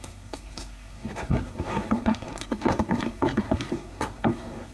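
Slime mixture being stirred in a plastic tub with a utensil: a run of quick, irregular clicks and taps that starts about a second in.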